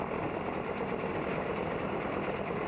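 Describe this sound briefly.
Ilyushin Il-14T's Shvetsov ASh-82T radial piston engine running steadily, just brought to life on its first start after years out of use.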